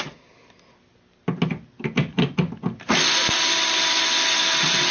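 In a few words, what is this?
cordless drill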